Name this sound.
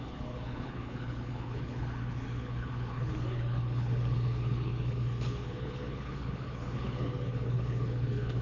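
room noise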